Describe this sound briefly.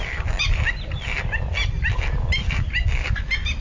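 Birds calling around a nesting site.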